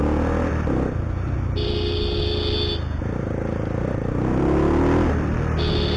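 Bajaj Pulsar 180 converted to 220, its single-cylinder engine breathing through an SC Project aftermarket exhaust, running and picking up revs while riding. A vehicle horn honks for about a second around one and a half seconds in, and again briefly near the end.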